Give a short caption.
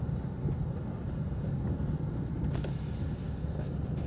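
Car interior while driving: the engine and road noise make a steady low rumble.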